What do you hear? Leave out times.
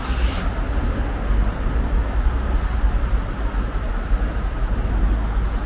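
Road traffic on a town street.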